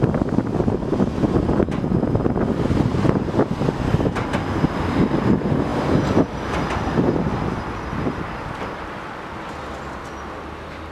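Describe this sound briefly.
A 71-623.02 tram running on its rails, heard from inside the car: a dense rumble of wheels on track with a clatter of rattles and clicks.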